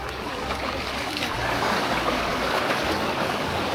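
Seawater sloshing and splashing around a snorkeler moving at the surface against a concrete breakwater, a continuous watery rush that grows a little louder partway through.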